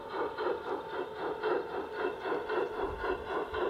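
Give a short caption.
A large-scale LGB garden-railway model steam locomotive with its coaches and freight wagons running past on the track.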